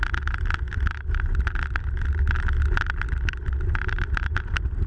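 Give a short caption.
Bicycle being ridden over packed snow, picked up by a camera mounted on the bike.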